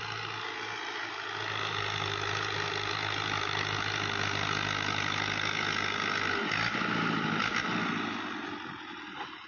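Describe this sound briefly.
A 640 tractor's diesel engine running hard under load as it pushes soil into a trolley.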